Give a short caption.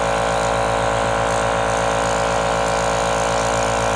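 MiniMate nebulizer compressor running: its shaded-pole motor drives the small air pump and cooling fan, giving a steady mechanical buzzing hum that does not change.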